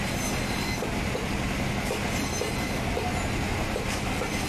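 Band saw (bone saw machine) running and cutting through tuna loin: a steady mechanical hum with a faint regular tick about twice a second.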